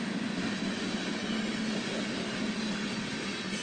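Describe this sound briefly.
Loaded coal hopper cars of a freight train rolling past, their wheels running on the rails with a steady noise.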